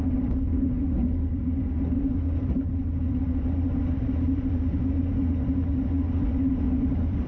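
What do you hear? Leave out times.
Steady low wind rumble on the microphone of a camera riding along behind a time-trial bicycle at speed, with road and tyre noise underneath.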